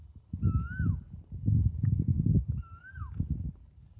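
An animal's high whistled call that rises and then falls, heard twice, over a low irregular rumble.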